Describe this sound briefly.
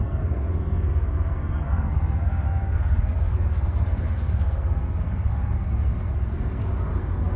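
Steady low rumble of wind buffeting the microphone outdoors, with no other sound standing out.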